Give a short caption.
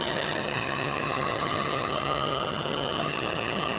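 Large-scale RC model Volvo F16 tractor unit driving under load. Its electric drive gives a high, slightly wavering motor and gear whine over a steady wash of background noise.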